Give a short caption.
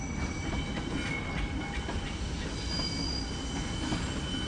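Freight train of intermodal wagons rolling slowly past, with a steady low rumble and many short high-pitched wheel squeals, plus scattered clicks from the wheels over the rail joints.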